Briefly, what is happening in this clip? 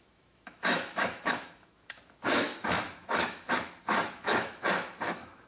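Cordless drill with a step bit enlarging a hole in a Wheel Horse garden tractor's metal dash panel.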